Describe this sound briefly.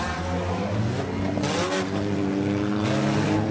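Several demolition-derby car engines revving hard at once, their pitches rising and falling as the cars accelerate and slide around the dirt track.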